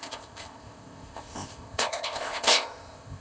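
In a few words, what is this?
tie-down rope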